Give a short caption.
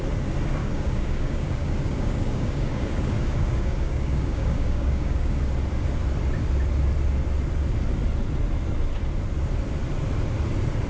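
Intercity coach driving along a highway, heard from the driver's seat inside the cab: a steady low drone of engine and tyre noise.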